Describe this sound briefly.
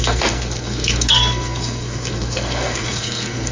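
Saltfish fritters frying in hot oil in an aluminium pot.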